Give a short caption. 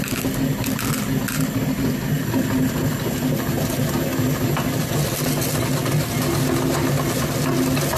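Electric meat grinder running steadily, its motor humming, with crackling and crunching as small hard pieces are ground through the plate.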